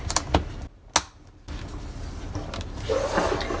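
Metal snap fastener on a leather strap being pressed shut with a sharp click about a second in, after a few lighter clicks, with soft handling of the leather around it.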